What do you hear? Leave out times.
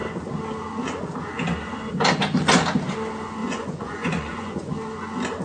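Epson EcoTank ET-8550 inkjet printer printing a large photo, its print head shuttling back and forth in a quiet, even rhythm of faint clicks and soft thuds.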